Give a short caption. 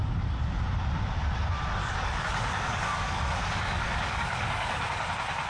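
Train passing close by on the mainline.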